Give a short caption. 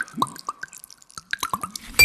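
Ice cubes dropped into a glass whisky tumbler: faint small tinkles.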